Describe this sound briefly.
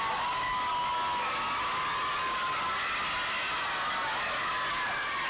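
A group of schoolgirls shouting a kapa haka chant in unison, loud throughout.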